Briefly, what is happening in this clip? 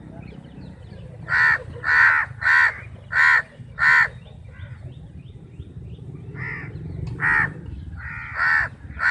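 Several crows cawing over one another, harsh calls coming in runs of several.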